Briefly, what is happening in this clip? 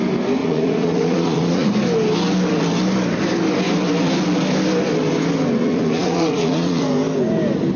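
A field of sprintcars' V8 engines racing on a dirt track, several engines overlapping and rising and falling in pitch as the cars power through the turns.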